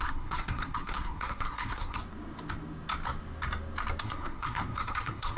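Typing on a computer keyboard: an irregular run of quick key clicks as a short name is typed in.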